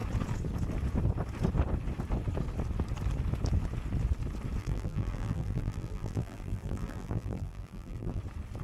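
Wind buffeting the action camera's microphone as a steady low rumble during a fast mountain-bike descent on a leaf-covered dirt trail, with tyre noise and frequent clattering knocks from the bike over bumps.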